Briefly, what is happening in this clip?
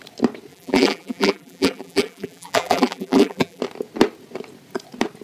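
Close-miked chewing of a crumbly, crunchy food: a steady run of crisp crunches and mouth sounds, with a few brief lulls.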